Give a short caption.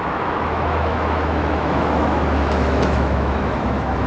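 Steady vehicle noise: a low drone under a broad, even rumble.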